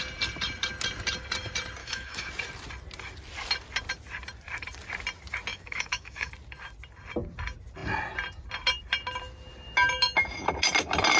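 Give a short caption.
Steel parts of a hydraulic track pin press clinking and rattling as the adapter block, threaded rods and nuts are fitted onto an excavator track link.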